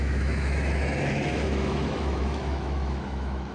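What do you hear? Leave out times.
A car driving past.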